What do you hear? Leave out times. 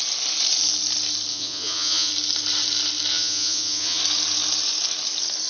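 Steak sizzling in melted butter in a cast iron pan as its edges and fat cap are seared, held on end with tongs.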